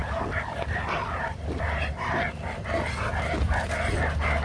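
Several dogs barking and yipping in short, irregular barks, over a steady low rumble.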